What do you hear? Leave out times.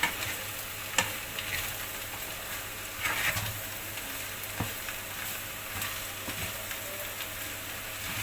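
Gallo pinto (rice and beans) sizzling as it fries in oil in a pan, stirred with a spatula, with a few brief scrapes and taps of the spatula against the pan.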